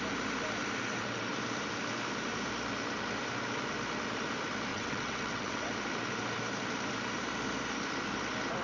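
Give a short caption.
Diesel engine of a Volvo EW200 wheeled excavator running steadily.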